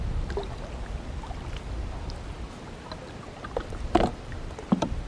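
Kayak paddling: light splashes and drips from the paddle strokes, with a sharp knock about four seconds in and a few lighter ones near the end.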